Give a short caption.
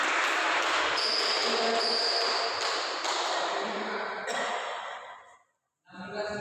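Badminton doubles rally in a large hall: sharp racket hits on the shuttlecock and squeaking court shoes.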